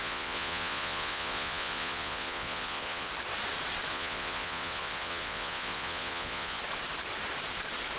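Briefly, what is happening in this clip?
Steady rain falling, an even hiss with no thunder and no single drops standing out.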